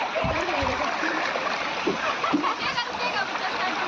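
Water splashing and spraying steadily, with people's voices shouting and chattering over it. Two low thumps come about half a second in.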